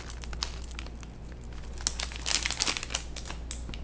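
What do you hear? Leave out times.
Food packaging crinkling and rustling in irregular bursts, with sharp crackles, as wrappers are handled and crumpled.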